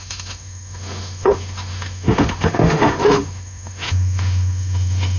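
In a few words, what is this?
plastic basin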